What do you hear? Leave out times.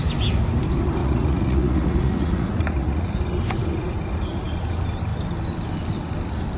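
Countryside ambience.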